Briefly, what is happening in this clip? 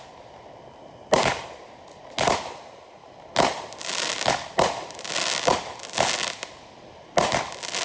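Fireworks going off.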